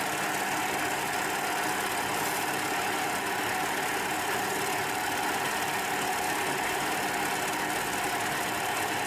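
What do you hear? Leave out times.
Hightex flatbed single-needle lockstitch sewing machine, with wheel and needle feed and a driven roller presser foot, stitching through leather at a steady run.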